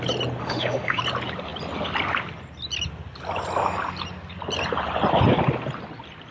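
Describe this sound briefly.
Shallow sea water sloshing and splashing in irregular surges around a wading angler's legs.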